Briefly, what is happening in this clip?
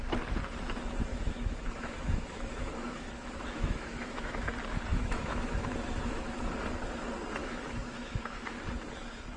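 Mountain bike riding a dirt trail: tyre noise with frequent knocks and rattles over bumps, and wind buffeting the microphone.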